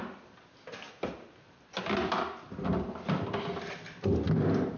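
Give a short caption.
A plastic scoop knocking and scraping against the tub of a utility sink as meat scraps are scooped out, in a series of irregular thuds and clatters.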